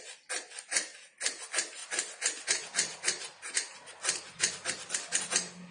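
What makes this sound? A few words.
ferro rod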